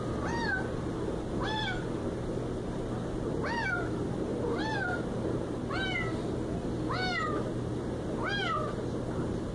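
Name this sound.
cat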